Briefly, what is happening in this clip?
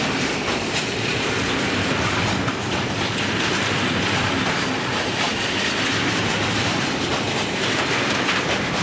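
Freight train of hopper wagons and tank wagons rolling past close by at rail level: a steady, loud rumble and clatter of steel wheels running over the rails.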